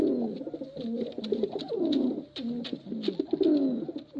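Domestic pigeon cooing: a run of repeated low, falling coos, with scattered light clicks between them.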